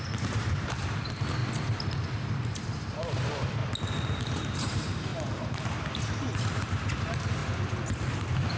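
Basketballs bouncing on the court during shooting practice in a large arena, many irregular knocks, with short high squeaks and players' voices in the background.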